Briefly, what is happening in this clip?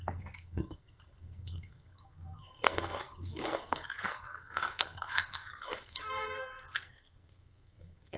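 A person chewing chicken, faint, with many short mouth clicks throughout.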